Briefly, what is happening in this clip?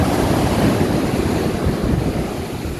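Sea surf breaking and washing up a sandy beach.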